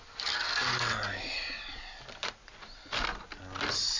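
A curtain pulled aside with a rustle in the first second or so, then a few sharp clicks and knocks from the window or door frame being handled.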